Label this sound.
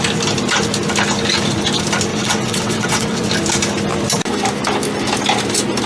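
hand tools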